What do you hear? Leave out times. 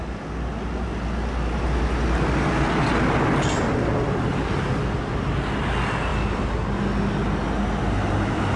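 Heavy diesel trucks passing on a road, engines running.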